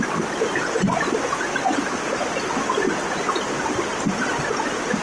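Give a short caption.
Mountain stream running over rocks in small cascades: a steady, fairly soft rush of water full of little gurgles and splashes.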